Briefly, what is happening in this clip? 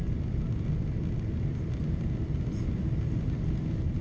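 Steady low rumble of an airliner's jet engines and rushing airflow, heard inside the passenger cabin during descent.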